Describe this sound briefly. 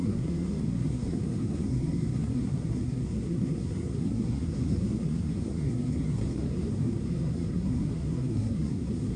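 Steady cabin noise of a Southwest Airlines Boeing 737 descending.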